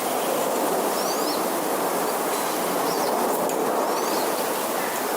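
Outdoor ambience: a steady rushing noise with a bird's short, high chirps repeating several times, each a quick falling note.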